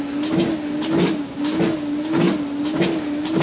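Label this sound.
treadmill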